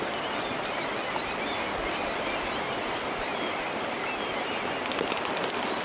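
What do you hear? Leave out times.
Steady rushing of a shallow river over gravel.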